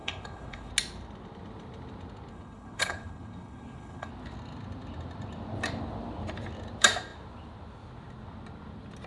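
Manual caulk gun clicking as its trigger is squeezed and the plunger rod ratchets forward, pushing caulk into the hole around a hose bib: about five sharp clicks, irregularly spaced, the loudest near the end.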